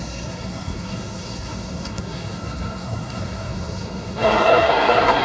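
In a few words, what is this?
train horn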